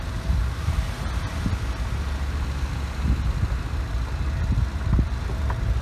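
Car driving: a steady low rumble of engine and road noise, with a few faint knocks.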